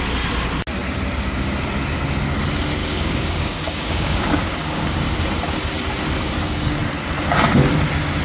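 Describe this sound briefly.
Diesel engines of heavy earthmoving machinery running, a deep continuous rumble.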